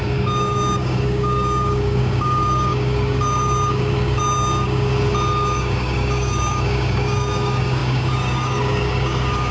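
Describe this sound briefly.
Bobcat skid steer's diesel engine running steadily while its hydraulic hopper broom sweeps loose asphalt millings.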